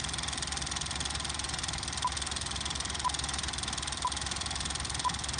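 A steady, fast, even mechanical running sound like a motor or machine. From about two seconds in, a short high beep sounds once every second.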